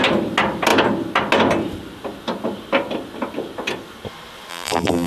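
Hammer blows on the steel of an old forage harvester's corn head: a quick run of about a dozen strikes that grow weaker, then one more hard blow near the end, as parts are knocked loose during disassembly.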